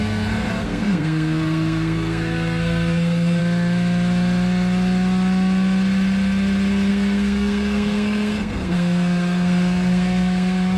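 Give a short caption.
Chevrolet Opala race car's 250 cu in (4.1-litre) straight-six at full throttle, heard inside the stripped cabin.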